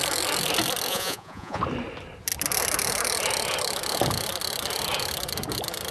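Fishing reel being cranked to bring up a hooked fish, wound in two spells that stop for about a second roughly one and a half seconds in and again near the end.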